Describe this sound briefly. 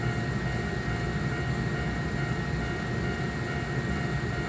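Kintetsu 3200 series electric train standing at a level crossing, its on-board equipment giving a steady hum, while the crossing's alarm rings on with a steady repeating tone.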